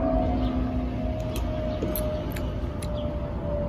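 Steady low background rumble with a faint constant hum and a few faint clicks; a second, lower hum stops about one and a half seconds in.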